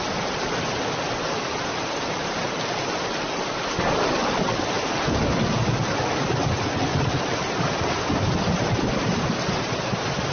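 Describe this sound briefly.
Thunderstorm: steady rain throughout.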